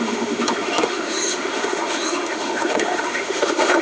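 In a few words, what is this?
taps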